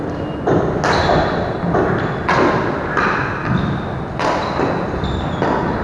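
Doubles badminton rally: rackets striking the shuttlecock in several sharp hits about a second apart, with footsteps on the wooden court floor between them.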